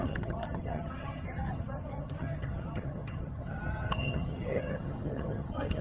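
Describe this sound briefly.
Baseball crowd and players talking and calling out.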